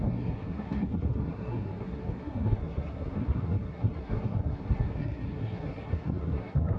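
Running noise of an Interregio passenger train rolling through station pointwork: a steady rumble of wheels on rails, with an occasional knock as the wheels cross the track.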